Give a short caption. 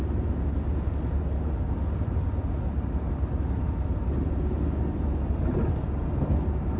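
Car driving on a highway: a steady low rumble of road and engine noise.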